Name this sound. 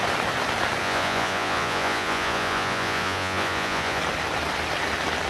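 rain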